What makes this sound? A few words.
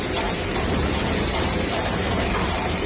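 machine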